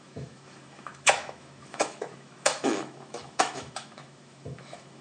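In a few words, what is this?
high-chair tray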